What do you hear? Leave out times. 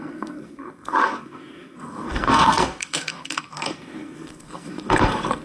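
A small hammer tapping and handling a copper split bolt clamped on three heavy copper wires: scattered metallic clinks and knocks, a few of them louder. The taps are meant to seat the wire strands in the bolt.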